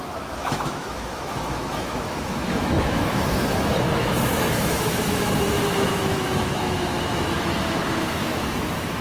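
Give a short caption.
Tokyo Metro 02 series subway train pulling into the station past the platform end and slowing. Wheels rumble on the rails, with a falling electric whine as it brakes and a few sharp clicks over rail joints.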